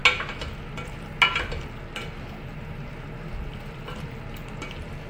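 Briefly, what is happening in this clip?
Pork belly cubes and onion being sautéed in a stainless steel pot, with a faint steady sizzle.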